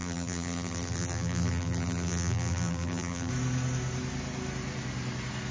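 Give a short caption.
Ferris walk-behind commercial mower engine running steadily under mowing load.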